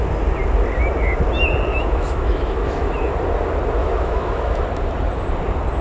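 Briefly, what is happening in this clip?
Steady rumble of an Embraer E190 jet's two turbofan engines as the airliner rolls away down the runway on departure.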